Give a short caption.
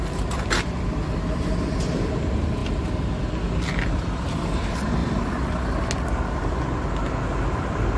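Scania truck's engine idling steadily, with scattered light clicks.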